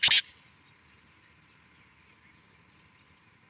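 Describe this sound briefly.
Black francolin (kala teetar) calling.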